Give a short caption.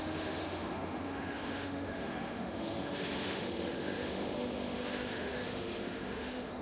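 Outdoor ambience of a steady high insect drone, a few short bird chirps and a low, steady engine hum.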